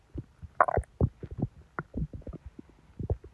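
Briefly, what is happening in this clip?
Bowel sounds of a bloated, distended belly digesting a heavy meal: irregular soft pops and thumps.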